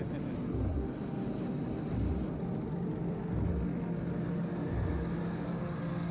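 Small engine of a motorized towing dog (mini snow-tractor) running steadily as it pulls sleds across the ice. A deep falling boom repeats about every second and a half underneath it.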